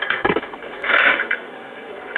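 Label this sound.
clicks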